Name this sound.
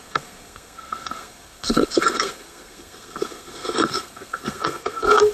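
air rifle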